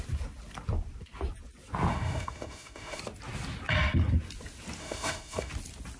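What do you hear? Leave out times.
Two golden retrievers licking each other's muzzles: soft, intermittent wet licking and snuffling noises.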